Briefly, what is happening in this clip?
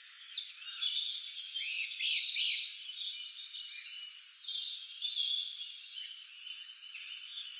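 A dense chorus of small calling animals, many high chirps and fast trills overlapping, birds among them.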